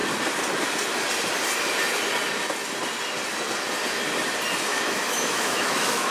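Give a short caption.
Freight train tank cars and covered hoppers rolling past close by: steady steel-wheel rumble and clatter over the rail joints, with now and then a brief faint wheel squeal.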